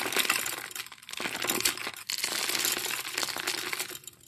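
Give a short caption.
Small pellets of base fertilizer and aquarium soil granules poured into a small glass tank, rattling onto the glass bottom and stones. There are a few separate pours.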